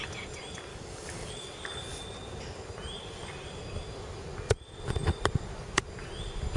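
Station platform ambience: a steady low hum with a short high chirp repeating every second and a half or so. About four and a half seconds in there is a sharp click, then a few knocks as the camera is swung and handled.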